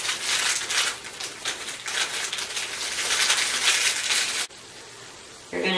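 Crinkling and rustling of packaging as bookcase hardware is unpacked by hand, going on for about five seconds and cutting off abruptly.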